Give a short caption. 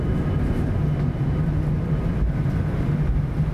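Steady low drone inside an airliner cabin.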